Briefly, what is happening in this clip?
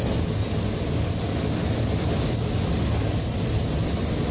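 Compressed-air paint spray gun hissing as it coats Land Rover Defender door panels, the high hiss dropping out briefly several times, over a steady low rumble of the spray booth's air handling.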